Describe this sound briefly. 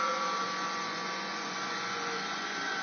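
HBS-S3040 desktop CNC router milling chemical wood with a ball-nose end mill: a steady high machine whine made of several held tones, with lower tones rising and falling as the cutter moves along the part.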